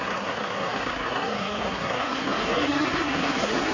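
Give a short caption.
Volvo FH truck's straight-six diesel running as the truck rolls slowly past.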